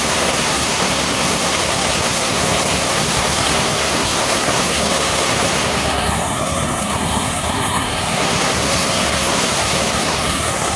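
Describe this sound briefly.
Fuel-injected 180 hp Lycoming IO-360 four-cylinder aircraft engine turning the propeller at a steady idle, on the first run of the newly installed engine.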